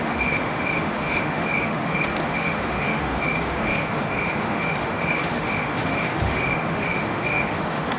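An insect chirping in an even rhythm, a little over two short high chirps a second, over a steady background hiss; the chirping stops about seven and a half seconds in.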